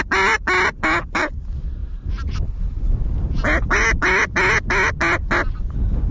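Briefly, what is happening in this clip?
Mallard duck call blown close up: several runs of quick, sharp quacks, a couple of longer single quacks.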